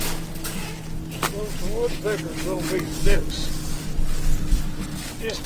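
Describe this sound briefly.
Barbed wire being pulled taut on a fence: scattered clicks and scrapes of the wire against the posts, over a steady low hum.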